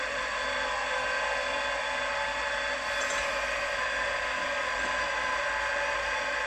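Milling machine running steadily, a whir made of many steady tones, with a faint tick about three seconds in.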